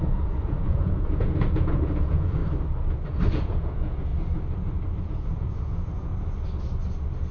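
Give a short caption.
Cabin noise of a Kawasaki–Nippon Sharyo C751B electric metro train running between stations: a steady low rumble of wheels on rail.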